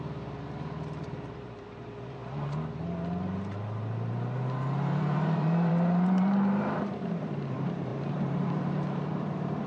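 Supercharged 6.2-litre LT4 V8 of a modified 2016 Corvette Z06, heard from the open-top cabin, accelerating through a gear. Its note climbs steadily for about three seconds, drops abruptly about six and a half seconds in as the manual gearbox is shifted up, then settles into a steady cruise.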